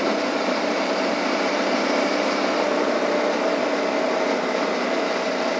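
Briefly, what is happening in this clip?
Suzuki V-Strom 650's 645 cc V-twin engine running under way on a gravel road, mixed with steady wind and road noise.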